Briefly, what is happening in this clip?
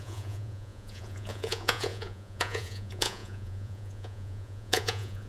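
A spoon scraping and knocking against the inside of a blender jar, clicking and clinking irregularly as thick chili and tempoyak paste is scraped out into a stainless steel saucepan.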